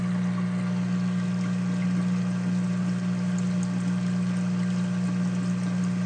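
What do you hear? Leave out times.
Aquarium sump running: water splashing and trickling steadily over a constant low hum from the pump.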